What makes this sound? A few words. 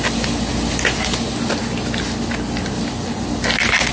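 packaging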